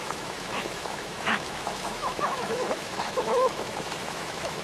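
River otter on the snow: a crunch about one and a half seconds in, then a run of short squeaky calls, all over a steady hiss.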